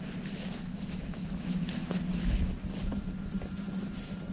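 Wind rumbling on the camera microphone over a steady low hum, with faint rustling of dry grass and a few light clicks about two seconds in.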